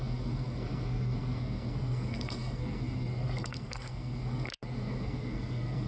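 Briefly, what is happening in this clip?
Steady low mechanical hum from running bench equipment.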